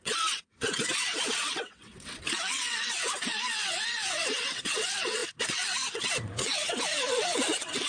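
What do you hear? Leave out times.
First a steady low hum with a few clicks.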